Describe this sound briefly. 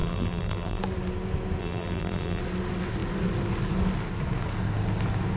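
An engine running steadily, its pitch drifting slowly.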